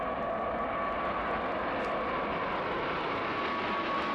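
Boeing 777-300ER's twin GE90 turbofans at takeoff thrust as the jet lifts off and climbs: a loud, steady jet roar with a high fan whine running through it. The hiss grows brighter as the aircraft climbs closer.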